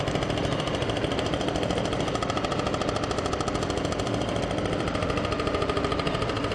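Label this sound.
hydraulic breaker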